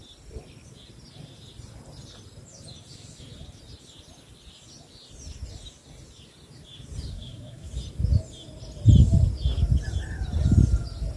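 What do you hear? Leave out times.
Many small birds chirping in the background.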